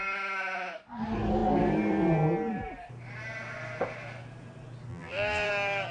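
A young woman's voice making wordless, goofy pitched calls, several held notes that waver and bend in pitch, with a sharp click about four seconds in.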